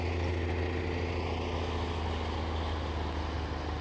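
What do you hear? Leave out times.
Diesel engines of heavy four-wheel-drive tractors running steadily under load as they move a fishing boat over the beach sand.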